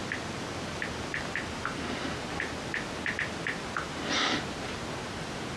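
Smartphone keyboard clicks: about a dozen faint, short taps at uneven spacing as text is typed on the phone, then a short breath through the nose about four and a half seconds in.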